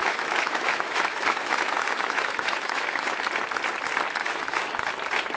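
A crowd applauding, many hands clapping densely and steadily.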